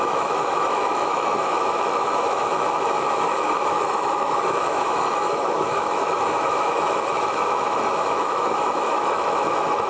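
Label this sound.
stationary engine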